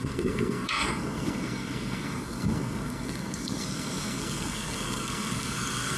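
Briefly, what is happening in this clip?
Cola poured from a bottle into a glass mug, fizzing steadily as it fills.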